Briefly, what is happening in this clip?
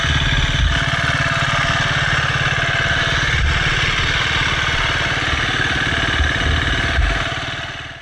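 KTM enduro motorcycle engine idling steadily while the bike is down on the slope, with a few dull thumps.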